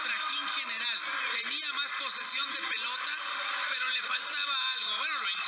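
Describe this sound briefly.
Continuous speech from a Spanish-language radio football commentary, thin-sounding with little bass.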